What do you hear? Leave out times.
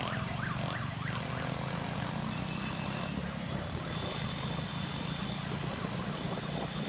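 Motorcycles riding through city traffic, heard from among them: a steady low engine and road rumble.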